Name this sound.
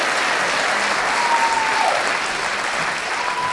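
audience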